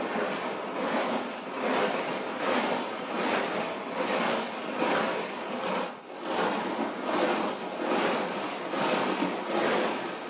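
Brass rifle cases and stainless steel pins rattling and sloshing in water as a hand-cranked rotary media separator's basket is turned, in an even pulsing rhythm that stops abruptly at the end. The turning washes the pins out of the brass.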